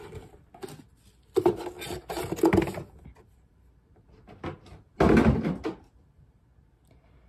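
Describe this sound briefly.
Cardboard and packaging being handled in several short rustling, scraping bursts while a wine glass is unpacked.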